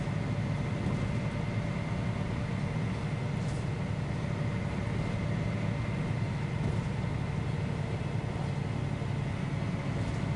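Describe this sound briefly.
Mercedes-Benz O 405 G articulated bus under way, heard on board.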